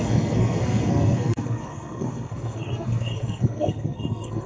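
Freight train of open-top wagons rolling past: a steady rumble of steel wheels on rail with irregular knocks as the wheels cross rail joints. The sound drops suddenly quieter about one and a half seconds in.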